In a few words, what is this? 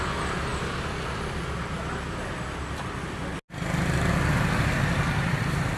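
ambient noise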